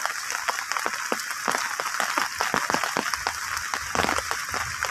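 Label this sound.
rain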